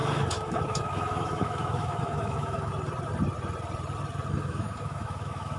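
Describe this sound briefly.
Motorcycle engine running at a steady cruise, heard from on the bike.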